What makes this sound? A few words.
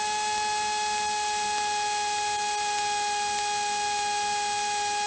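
hum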